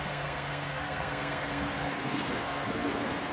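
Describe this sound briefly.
Diesel-hauled freight train running by, with a steady low engine drone over rumbling wheel and rail noise.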